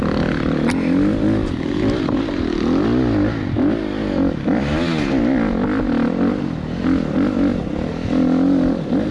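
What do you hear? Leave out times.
Dirt bike engine close to the handlebar camera, revving up and down over and over as the throttle is opened and closed along a rough trail.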